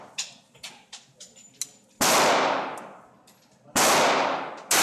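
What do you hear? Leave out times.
.22 LR semi-automatic pistol shots with a long echo after each.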